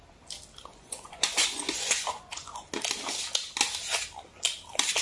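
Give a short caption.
Close-miked eating sounds: jajangmyeon noodles slurped and chewed, with many irregular short, sharp wet clicks and smacks.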